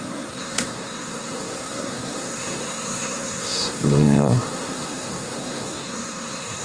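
Steady fan-like hiss of a repair bench, with a single sharp click about half a second in. Near the middle there is a short high hiss, then a brief low hum from a man's voice that rises in pitch at its end.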